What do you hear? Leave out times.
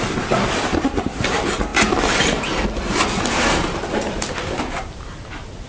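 Packaging crinkling and rustling as a parcel is unpacked by hand.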